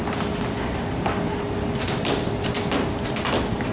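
A jump rope being turned and skipped on a hard floor, making sharp clicks from about halfway in, roughly one every two-thirds of a second.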